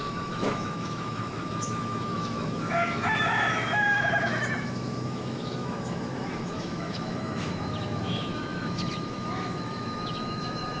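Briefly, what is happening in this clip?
A flock of birds circling overhead gives a steady, slightly wavering whistling hum of several held tones. It is a very peculiar sound that was first taken for an electrical circuit or leaking water.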